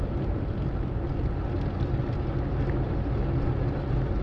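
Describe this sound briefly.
Wind rumbling on the microphone and road noise from a bicycle ride through city traffic.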